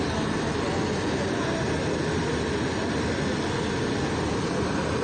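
Steady, even rushing noise of a diesel-hauled passenger train setting off, heard from aboard, with no distinct knocks or tones.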